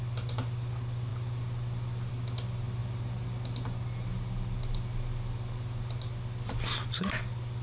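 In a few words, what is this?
computer keyboard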